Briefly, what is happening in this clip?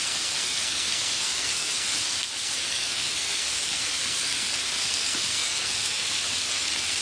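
Heavy rain falling steadily, a dense even hiss of many drops.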